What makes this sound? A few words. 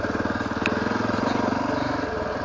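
motorcycle engine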